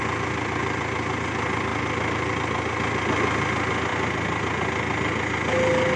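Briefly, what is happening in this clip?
Mahindra Arjun tractor's diesel engine running steadily under heavy load as it slowly hauls two trailers of sugarcane.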